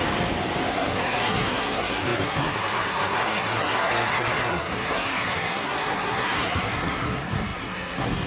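Wind buffeting the microphone of a camera on a moving bicycle: a steady, fluctuating rush of air mixed with road noise. A faint steady whine comes and goes.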